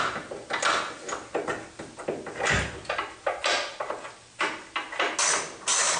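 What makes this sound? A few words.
ratchet wrench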